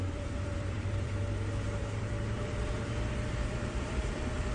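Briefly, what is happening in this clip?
Mahindra XUV500's engine under hard acceleration from a standing start, heard inside the cabin.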